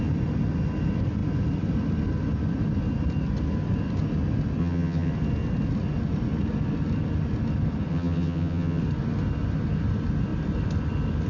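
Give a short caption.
Airbus A320's jet engines heard from inside the cabin while taxiing: a steady low rumble with faint whine tones.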